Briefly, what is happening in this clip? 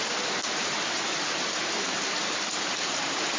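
Steady rain falling, with a few sharp drip ticks here and there.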